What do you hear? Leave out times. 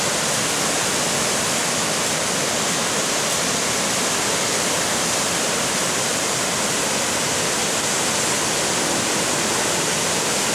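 White-water river rapids rushing steadily.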